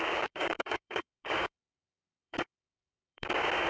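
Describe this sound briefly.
Narrowband FM receiver hiss from an RTL-SDR on the 2-metre band, cutting in and out abruptly many times as the squelch opens and closes while the receiver is tuned across channels.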